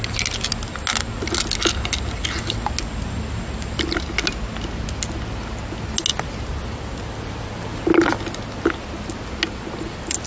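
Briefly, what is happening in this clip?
Fingers squeezing and picking through a freshwater mussel's soft flesh to free pearls.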